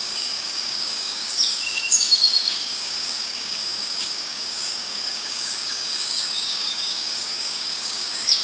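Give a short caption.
Steady high-pitched insect trill.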